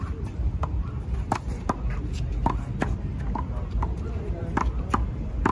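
Handball rally: a rubber handball slapped by bare or gloved hands and smacking off the wall, a quick irregular run of sharp hits, roughly one every half second.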